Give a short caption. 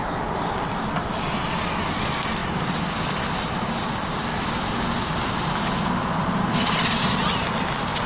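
Electric RC rock crawler's motor and drivetrain running steadily as it crawls over rock, with a steady high whine.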